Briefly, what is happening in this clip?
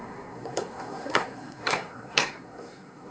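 Sharp metal clicks and knocks as a steel square collet block is loosened in a milling-machine vise and turned by hand to its next face, knocking against the vise jaws. There are several separate knocks.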